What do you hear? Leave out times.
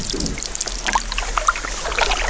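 Canoe paddle strokes in calm water, the blade dipping and water trickling off it, over a low rumble.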